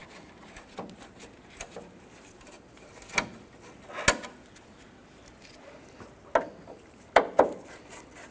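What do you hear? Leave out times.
Phillips head screwdriver backing screws out of the top edge of a plastic truck grille: irregular small clicks and short scraping rubs as the bit turns in the screw heads.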